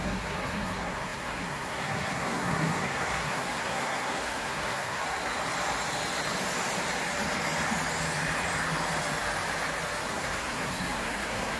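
H0 model trains running on the layout: the steady rolling and motor noise of the locomotives and wagons on the track.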